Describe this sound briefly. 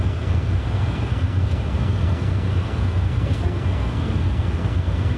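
Steady, loud low rumble with an even hiss over it, running without a break and without rhythm.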